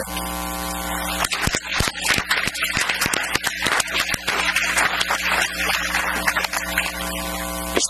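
Steady electrical mains hum throughout. About a second in, scattered applause with sharp clicks starts up, thins out and fades about a second before the end.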